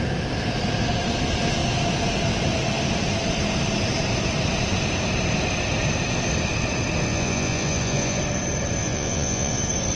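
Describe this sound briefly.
W7 series Shinkansen train braking into the platform and coming to a stop. A whine falls in pitch as it slows.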